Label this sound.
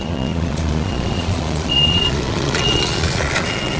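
truck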